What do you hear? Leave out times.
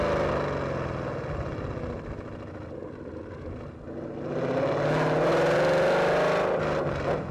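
2012 Ford Mustang GT's 5.0 Coyote V8 exhaust, with Borla long-tube headers, an X-pipe and an ATAK axle-back and the resonator deleted, running loud while driving.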